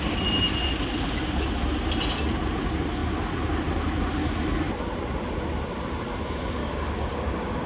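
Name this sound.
machinery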